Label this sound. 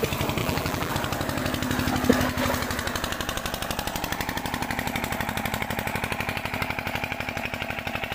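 diesel engine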